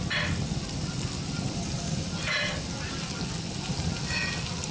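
Marinated chicken sizzling steadily in a shallow pan. A knife scrapes against the pan twice, briefly, about half a second and two seconds in.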